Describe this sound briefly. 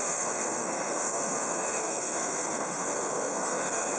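A twin-engine jet airliner's turbofan engines running at taxi power as it rolls past and lines up for takeoff.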